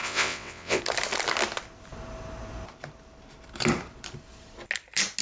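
Plastic snack packaging crinkling as it is handled, then a sharp snap about three and a half seconds in as a plastic tub lid is pried off. A paper seal is then peeled back from the tub in a few short tearing rips.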